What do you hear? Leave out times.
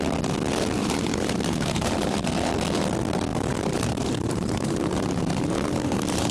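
Many motorcycle engines running together in a group ride, a loud, steady din with no break.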